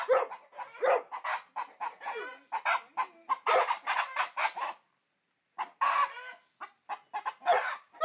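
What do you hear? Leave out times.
Domestic hens clucking.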